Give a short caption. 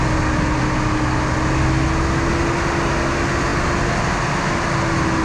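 Jeep CJ5 engine running steadily under light load as it drives slowly over gravel.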